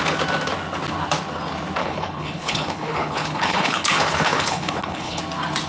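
Scattered light clicks and taps, uneven in timing, from a white cockatoo's claws on a stone kitchen countertop as it walks along. The loudest tap comes about four seconds in, over a faint steady room hum.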